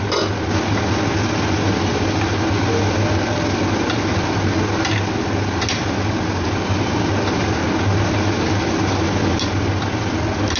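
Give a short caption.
Sweet corn kernels, onion and green chilli sizzling in butter in a steel pan while a steel spoon stirs and scrapes them, over a steady low hum.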